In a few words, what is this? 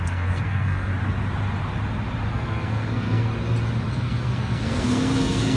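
vehicle engine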